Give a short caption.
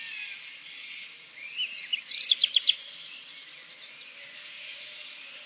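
Songbird singing outdoors.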